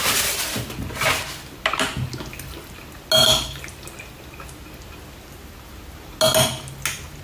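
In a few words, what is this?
cutlery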